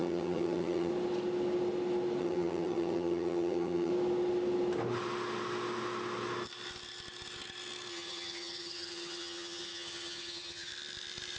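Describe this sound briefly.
Table saw running and cutting a plywood panel, with a dust collector running.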